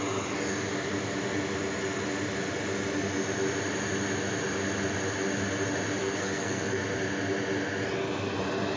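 Steady fan noise with a low hum underneath. The upper hiss shifts slightly about eight seconds in.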